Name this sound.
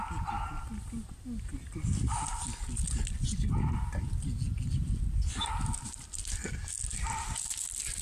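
dog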